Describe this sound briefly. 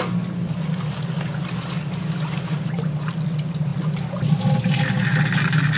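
Kitchen work: water running and splashing, with scattered knocks and clinks over a steady low hum.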